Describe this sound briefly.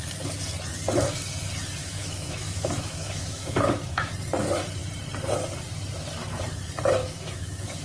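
A spatula stirring and scraping thick spice masala in a handi pot.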